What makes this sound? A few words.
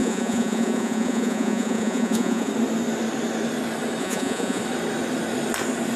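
TIG welder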